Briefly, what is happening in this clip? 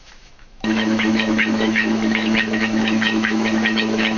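Clear vacuum-chamber dome set down on its rim with a knock.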